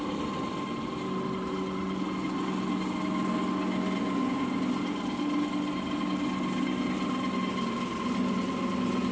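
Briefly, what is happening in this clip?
Pellet mill running steadily while it extrudes tofu cat litter pellets, a loud mechanical hum with a constant high whine over it.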